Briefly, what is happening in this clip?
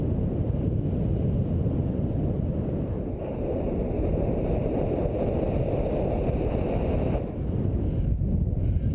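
Airflow buffeting the microphone of a camera on a paraglider in flight.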